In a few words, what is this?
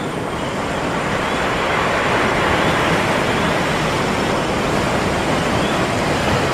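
ocean surf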